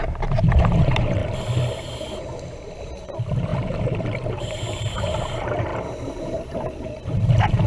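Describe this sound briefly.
Scuba diver's breathing through a regulator, heard underwater.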